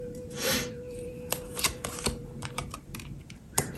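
Tarot cards being drawn and laid down on a table: a soft sliding rustle about a second in, then a handful of light clicks and taps, the sharpest near the end. A faint steady hum sits underneath.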